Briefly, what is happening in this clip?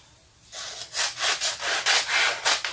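A clear plastic transfer sheet rustling and crinkling as it is handled.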